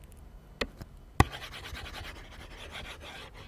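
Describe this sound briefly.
A click.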